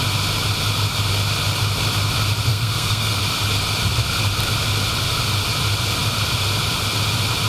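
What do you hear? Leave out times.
Car driving steadily at road speed: constant tyre and road noise with a low engine drone.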